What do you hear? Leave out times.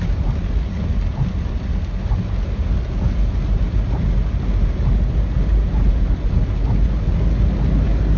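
Car driving through deep floodwater, heard from inside the cabin.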